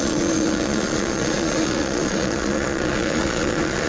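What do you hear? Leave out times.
Helicopter starting up, heard from the landing pad. A high whine climbs steadily in pitch as the engine spools up, and a lower hum rises in pitch as the rotor comes up to speed, all growing louder.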